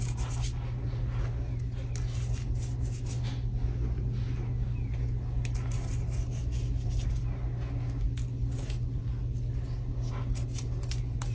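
Fingers pressing and raking through a pile of crushed, dyed gym chalk, making a dense run of small crunches and crackles. A steady low hum runs underneath.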